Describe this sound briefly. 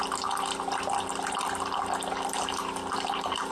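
Keurig K-Elite single-serve coffee brewer brewing a cup: its water pump hums steadily while a thin stream of coffee pours into a ceramic mug.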